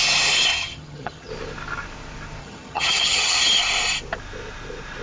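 Two breaths drawn through a firefighter's breathing-apparatus face mask, each a hissing rush of air about a second long, about three seconds apart.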